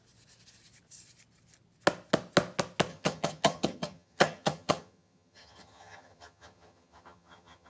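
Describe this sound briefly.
Hands squeezing, crumbling and letting fall packed scouring powder (Ajax and Comet cleanser) in a plastic tub: soft crunches and rustles.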